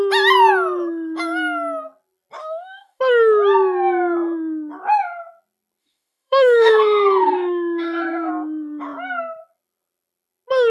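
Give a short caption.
Pomeranian howling.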